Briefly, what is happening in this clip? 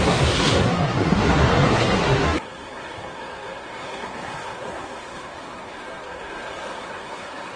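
Sea swell surging and breaking against the rocks, with wind buffeting the microphone and a few louder surges.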